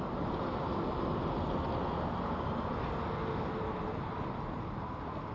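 Wind buffeting the microphone in a steady low rumble, with a faint hum about halfway through.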